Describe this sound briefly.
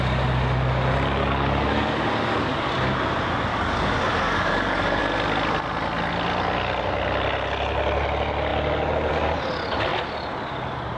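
Heavy diesel truck engines driving past one after another.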